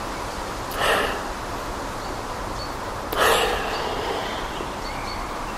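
A man sniffing the aroma of a glass of hazy New England IPA: two audible breaths through the nose, the second louder and a little longer.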